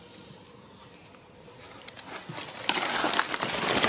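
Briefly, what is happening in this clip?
Scattered light clicks and rustles in dry leaf litter.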